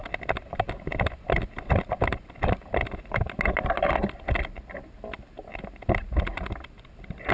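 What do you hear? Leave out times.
Handling noise from the camera being picked up and moved by hand: a dense, irregular run of knocks, bumps and rubbing right on the microphone.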